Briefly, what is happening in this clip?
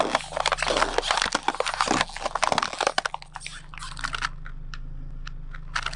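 Car tyre rolling over and crushing objects.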